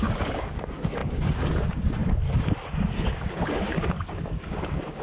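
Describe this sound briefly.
Wind buffeting the microphone of a boat under way: a gusty, uneven rumble with a hiss of water beneath it.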